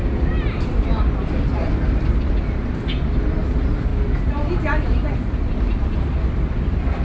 羅東林業文化園區, 羅東鎮信義里 - Tourist
in the Park, Birdsong sound, Tourist, Far from the construction site noise, Trains traveling through